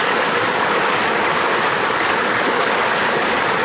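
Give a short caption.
Shallow rocky stream rushing steadily over small cascades.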